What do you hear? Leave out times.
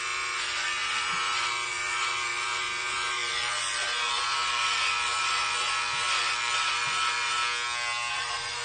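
Electric hair clippers buzzing steadily as they cut hair, the buzz shifting a little now and then as the blades work through it.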